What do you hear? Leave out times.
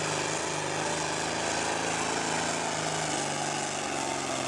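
John Deere pulling tractor's diesel engine at full throttle, dragging a weight-transfer sled under heavy load with black smoke pouring from the stack; loud and steady.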